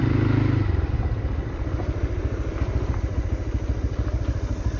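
A vehicle's engine running under way, with a steady held note for about the first second that then drops off to a lower, rapid throbbing.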